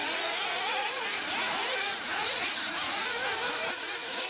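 Several 1/8-scale nitro RC buggies' small two-stroke glow engines revving together, their high buzzing pitches rising and falling over each other as the cars accelerate and brake around the track.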